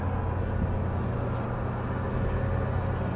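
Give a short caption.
Fillet knife slicing a large king mackerel along its backbone.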